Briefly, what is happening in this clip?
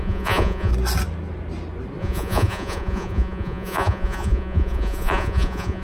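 Chef's knife dicing orange bell pepper on a thin plastic cutting mat over a wooden board: irregular sharp taps of the blade hitting the mat, with a few noticeably louder strikes, over a steady low hum.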